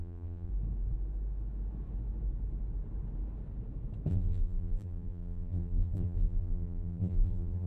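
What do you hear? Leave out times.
Steady low rumble of engine and tyre noise inside a moving car's cabin, with a few short knocks.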